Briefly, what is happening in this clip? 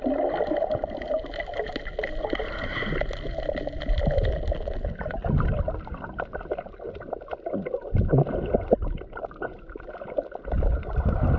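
Muffled underwater sound of moving water and bubbling, swelling and fading in surges, with faint steady high tones above it.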